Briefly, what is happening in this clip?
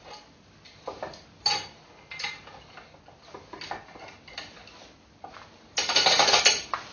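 Steel bearing-puller parts and tools clinking and knocking against each other and the gearbox as the puller is set up on the transmission.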